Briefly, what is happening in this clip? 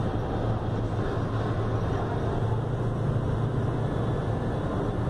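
Mercedes-Benz OF-1519 city bus's front-mounted diesel engine running steadily at cruising speed, mixed with tyre and road noise, heard from inside the bus near the front.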